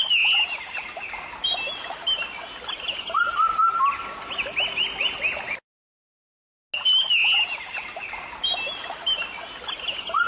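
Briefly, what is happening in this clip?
Birds calling and chirping, with quick runs of chirps.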